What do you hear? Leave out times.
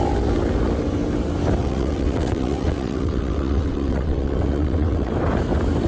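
Loud, steady motor vehicle and road traffic noise with wind on the microphone.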